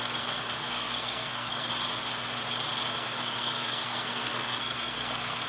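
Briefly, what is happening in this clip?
Film projector running: a steady, unchanging mechanical whir with a low hum and a high-pitched whine.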